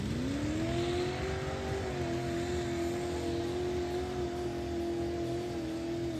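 A vehicle engine revving up quickly over the first second or so, then held at high revs with the pitch wavering slightly.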